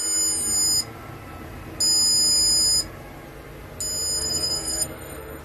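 Arduino buzzer sounding three high-pitched beeps, each about a second long with a second's pause between them, signalling that the model washing machine's cycle is complete.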